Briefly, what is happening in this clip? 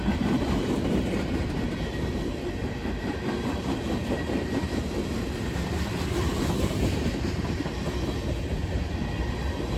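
CSX freight train's cars rolling past at close range: a steady, loud rumble of steel wheels on the rails that holds for the whole stretch.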